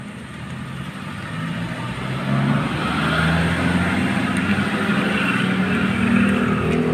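A motor vehicle's engine running close by, getting louder from about one and a half seconds in and then holding steady.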